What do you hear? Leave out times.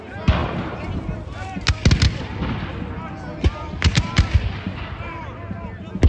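Black-powder guns firing blanks: scattered, irregular musket shots with occasional heavier reports.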